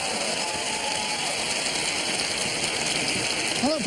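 Studio audience applauding, a steady wash of clapping.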